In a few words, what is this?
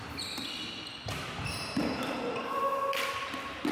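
ball bounce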